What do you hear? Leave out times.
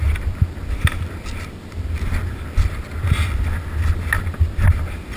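Skis sliding and turning through snow, heard through a body-worn GoPro, with a steady low rumble and scattered sharp knocks.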